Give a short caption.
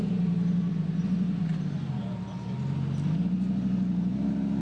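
Lamborghini Gallardo's V10 engine revving up and down again and again, its pitch rising and falling.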